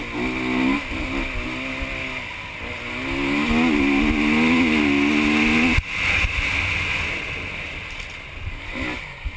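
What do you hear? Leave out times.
Honda HM enduro motorcycle engine, heard from the rider's helmet, revving up and falling back again and again as the bike is ridden hard on a dirt trail. A few sharp knocks break in along the way.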